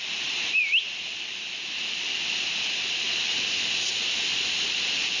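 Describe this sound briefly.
Creek water rushing steadily down rock cascades into churning pools, an even hiss.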